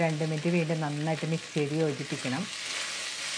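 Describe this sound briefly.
Chicken and onions sizzling in oil in an open pressure cooker while potato and carrot pieces go in and the mix is stirred, under a voice talking in stretches with short pauses.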